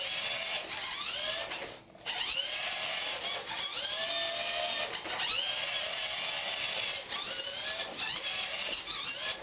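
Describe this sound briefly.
1980s Tandy radio-controlled toy truck's small electric motor and gearbox whining, the pitch rising and falling over and over as the truck speeds up and slows.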